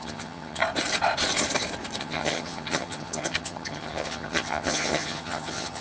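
Cooked sheep's head being pulled apart by plastic-gloved hands: a dense run of small wet clicks, squelches and rubbing, with chewing mixed in.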